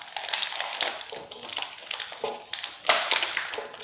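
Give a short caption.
Clear plastic toy packaging crinkling and rustling in the hands as a child works at tearing it open.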